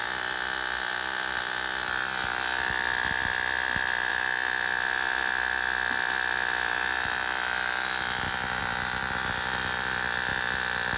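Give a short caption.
High-voltage Cockcroft-Walton multiplier rig running: a steady electrical buzz and hiss with a high whine that shifts in pitch a few times.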